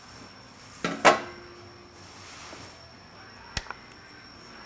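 Hand handling of parts in a snowmobile engine bay: a loud clattering knock with a short ring about a second in, then a single sharp click near four seconds.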